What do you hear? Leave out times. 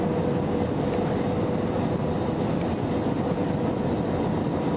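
Steady cabin noise inside an Airbus A320-214 on approach, heard from a seat over the wing: the rush of airflow and the hum of its CFM56 engines, with one steady mid-pitched tone running through it.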